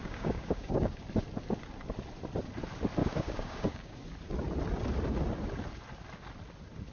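Wind rushing over the microphone during a downhill ski run, with skis scraping and chattering over packed snow in short irregular strokes. The rushing swells about four seconds in and eases off near the end.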